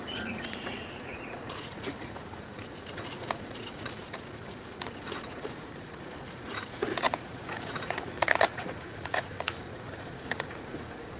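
Bicycle rolling along a trail: steady tyre and wind noise, with scattered clicks and rattles of the bike's parts that bunch into a loud cluster of clacks about two-thirds of the way through.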